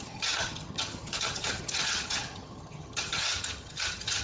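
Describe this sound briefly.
GAN 356i smart 3x3 speed cube being turned fast during a solve, its plastic layers clacking in quick bursts of clicks with brief pauses between.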